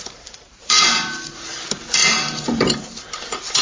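Steel ring spanner and a long steel bar clinking against a seized front-suspension bolt: two sharp, ringing metal clanks about one and two seconds in, then a few lighter clicks.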